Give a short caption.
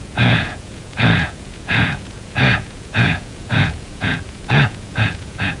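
A man imitating a steam locomotive pulling away with his voice: a long hiss of steam.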